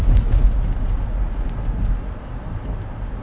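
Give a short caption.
A car driving, heard from inside the cabin: a steady low rumble of road and engine noise.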